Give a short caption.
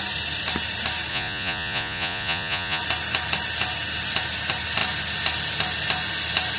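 Baldwin 4-6-2 Pacific steam locomotive No. 425 hissing steam steadily, slowly growing louder.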